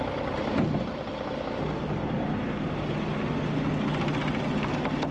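Semi truck engine idling steadily, with a short thump about half a second in and a sharp click near the end.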